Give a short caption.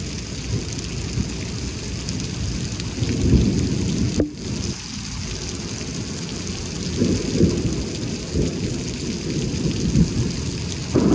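Heavy thunderstorm rain falling steadily.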